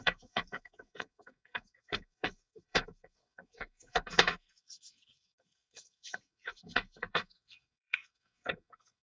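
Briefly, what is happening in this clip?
A bowl knocking and clattering against a wooden tray as it is handled, with the rub of a cloth polishing its surface in between. The knocks are irregular, with several loud clunks.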